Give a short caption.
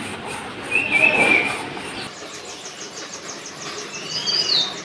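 Small birds chirping in the background.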